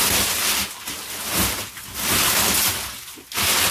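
Thin plastic wrapping being pulled off a mattress, rustling and crinkling in several swells, loudest at the start.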